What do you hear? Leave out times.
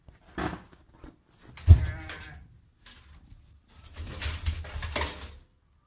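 Animals scrabbling and knocking about inside a metal barrel.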